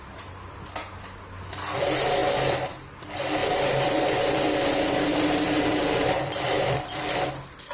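Industrial sewing machine stitching a lace strip onto fabric, running in two stretches: a short run about one and a half seconds in, a brief stop, then a longer steady run that stops near the end.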